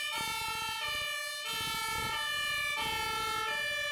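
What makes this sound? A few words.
fire engine siren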